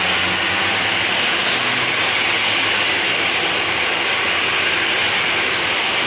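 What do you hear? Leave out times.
Airbus A330-300's jet engines running steadily at low taxi thrust as the airliner rolls slowly onto the runway and lines up, before its takeoff run.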